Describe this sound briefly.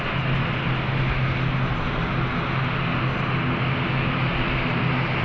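ATR 42-500 turboprop airliner's engines and propellers running steadily: a constant drone with a low hum underneath.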